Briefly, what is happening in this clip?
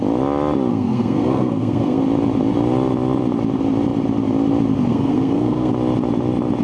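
A 140cc pitbike's single-cylinder four-stroke engine heard from on the bike while racing.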